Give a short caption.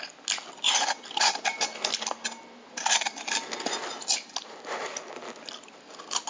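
Soft, fluffy blender ice being chewed close to the microphone: runs of crisp crunching and crackling bites with short pauses between mouthfuls.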